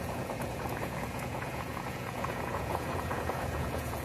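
Green beans and carrots boiling hard in a saucepan: faint, steady bubbling with many small pops.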